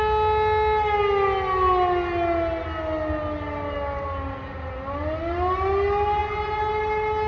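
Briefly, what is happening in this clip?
Civil defence siren sounding Austria's 'Alarm' signal.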